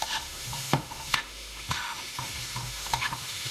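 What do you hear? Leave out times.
String beans being tossed by hand in melted butter in a nonstick frying pan, sizzling steadily, with scattered light clicks as the beans knock against the pan.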